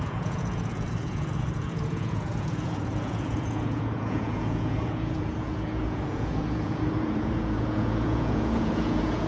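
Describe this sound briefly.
Steady low mechanical hum over road traffic noise.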